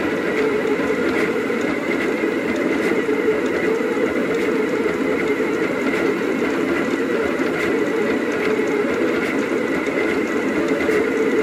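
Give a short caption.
Rostock delta 3D printer's stepper motors running as they drive the print head through a print, a steady, busy whir of quickly shifting tones.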